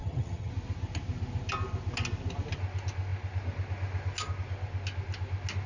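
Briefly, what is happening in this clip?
A steady engine idling with a fast, even pulse, with scattered sharp metallic clicks of hand tools against engine parts.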